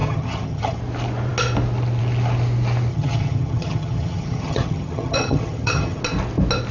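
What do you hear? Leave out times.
Hands mixing chopped raw fish through grated vegetables in a glass mixing bowl.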